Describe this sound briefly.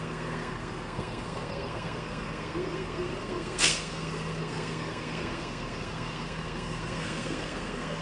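Class 168 diesel multiple unit creeping slowly along the platform, its underfloor diesel engines humming steadily.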